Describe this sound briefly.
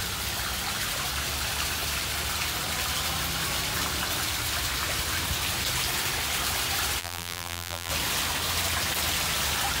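Small garden waterfall splashing and trickling steadily over rocks into a pond, with a steady low rumble underneath.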